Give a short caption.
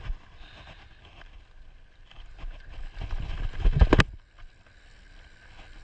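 Mountain bike rolling fast down a dirt singletrack: steady tyre and ride noise, with the bike rattling and knocking over bumps.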